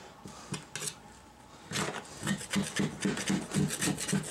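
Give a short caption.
Flat metal scraper rasping over a greasy steel suspension part in quick short strokes, scraping off caked-on grease and dirt.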